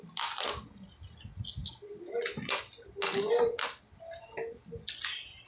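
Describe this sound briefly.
Close-miked eating sounds: a person chewing fried pork chop and rice, with irregular wet mouth clicks and smacks.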